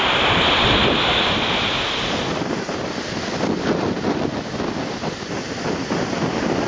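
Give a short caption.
Storm wind buffeting the microphone over surf and choppy harbour water, in uneven gusts.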